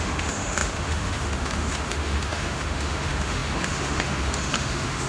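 Light rain pattering: a steady, even hiss scattered with many small drop ticks, over a low rumble.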